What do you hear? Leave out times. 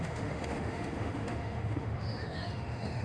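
Flock of domestic pigeons cooing.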